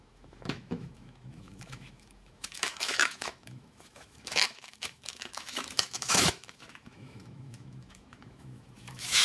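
Clear plastic film being peeled and torn off a portable hard drive, in several short crinkling, ripping bursts.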